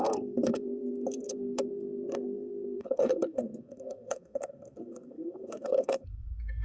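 Light clicks and taps of the jigsaw's plastic clamshell and internal parts being handled and lifted apart, over a soft steady hum of several tones that wavers about halfway through.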